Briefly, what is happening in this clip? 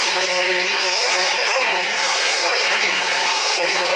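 A handheld electric mixer running steadily, its motor whining as it churns a thin, dark henna paste in a bowl.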